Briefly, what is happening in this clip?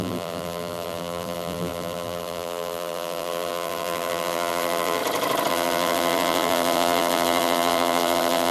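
Stuart ISIS model steam engine running steadily on test, with a fast, even beat and a hiss of steam.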